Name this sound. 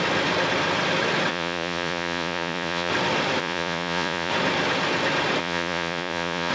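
truck engine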